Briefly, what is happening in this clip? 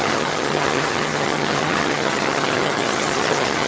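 Creek water flowing, a steady even rush.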